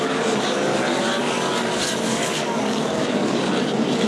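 NASCAR Sprint Cup car's V8 engine revving hard through a victory burnout and doughnuts, its pitch rising and falling as the rear tyres spin.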